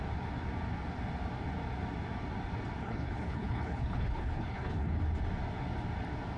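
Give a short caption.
Running noise of a railway couchette car heard from inside while the train is moving: a steady low rumble of wheels on rail that swells louder several times.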